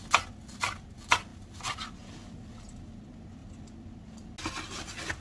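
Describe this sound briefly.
Hand food prep: scattered sharp taps and clicks against a stainless steel mixing bowl as ground meat and tofu are worked together. There are stretches of rustling, crinkling parchment paper.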